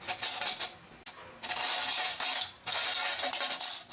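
Crisp fried potato chips rustling and crackling as a hand stirs them in a steel bowl, in three bursts of quick dry clicks. The brittle crackle shows how crispy the chips have fried.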